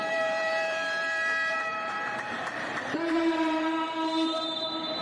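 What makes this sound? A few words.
horn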